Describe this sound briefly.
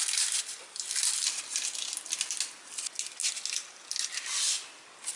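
Food being prepared by hand: scattered light clicks, taps and scratchy rustles of food and baking paper being handled.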